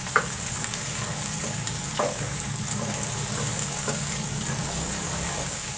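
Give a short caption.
Raw mutton pieces sizzling in hot oil with fried onions in a non-stick pan, frying so that the meat changes colour. A wooden spatula stirs them, with scattered sharp knocks against the pan.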